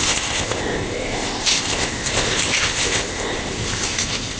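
A few faint, sharp snaps and crunches of biscuits being broken and eaten, over a quiet outdoor background.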